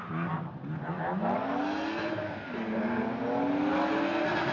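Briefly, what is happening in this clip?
Rally cars on a stage, including a Ford Escort Mk2 and a BMW 3 Series, with engines revving hard and repeatedly rising and falling in pitch as they shift up and down through the gears, and tyres skidding through the corners.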